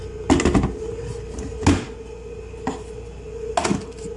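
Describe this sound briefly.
Scattered knocks and clinks of a glass blender jar being handled as flour goes in, over a steady low hum.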